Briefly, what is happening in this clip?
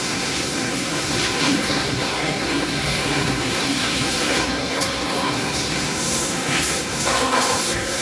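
Woodmaster four-head CNC mortising machine running, its spindles drilling and oscillating to cut mortises in wooden parts.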